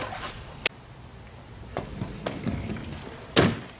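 A kick scooter knocking and clattering on a board on the ground. There are a few light clicks, then one loud clack near the end.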